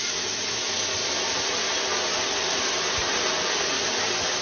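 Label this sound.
frying salsa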